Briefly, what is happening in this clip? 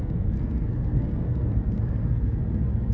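Steady road and engine noise of a car cruising at about 43 mph, heard from inside the cabin.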